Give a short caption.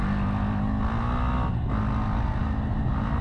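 Dirt bike engine running under throttle, heard from on board the bike as it rides a dirt trail.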